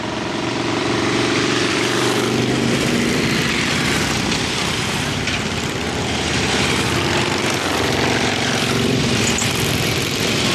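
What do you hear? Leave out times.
A procession of cruiser and touring motorcycles riding past one after another at low speed. Each engine's note swells and fades as the bike goes by, with several passes overlapping.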